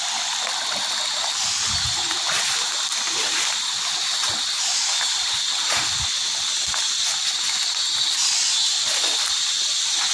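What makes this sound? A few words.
insects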